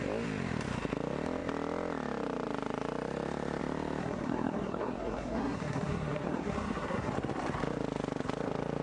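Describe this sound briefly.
KTM 350 SX-F motocross bike's single-cylinder four-stroke engine, heard from on board while riding.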